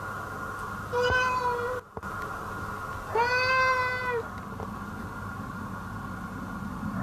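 A domestic cat meowing twice: a short meow about a second in, then a longer, arching meow about two seconds later.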